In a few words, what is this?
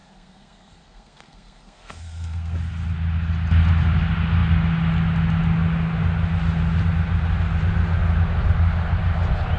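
engine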